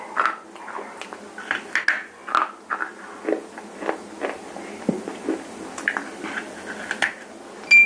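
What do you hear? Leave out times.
Close-miked dry crunching and snapping of baked clay pieces, broken by hand and bitten, with many sharp separate cracks.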